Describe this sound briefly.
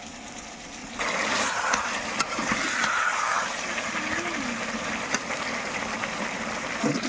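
Chicken and potato curry sizzling and bubbling in a metal kadai, with a spatula stirring and now and then knocking against the pan.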